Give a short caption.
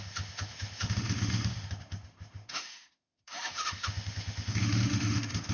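Suzuki GN125's single-cylinder four-stroke engine being cranked over on the starter in four long attempts, turning over with a rapid even chugging that stops and restarts, without catching and running: the carburettor problem is still not cured.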